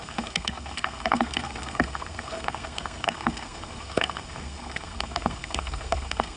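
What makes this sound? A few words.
rain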